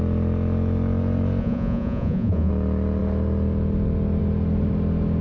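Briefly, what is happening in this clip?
Yamaha MT-07's parallel-twin engine under way, its pitch climbing gently as it accelerates.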